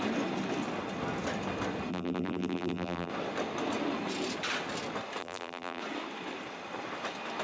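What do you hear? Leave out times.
A 90 cm narrow-gauge passenger train rolling slowly past, its carriage wheels rumbling and clacking over the rail joints.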